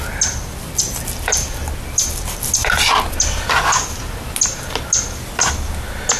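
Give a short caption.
Knife blade clicking against a plastic cutting board while trimming the fat cap off raw beef steaks: faint, sharp, scattered clicks.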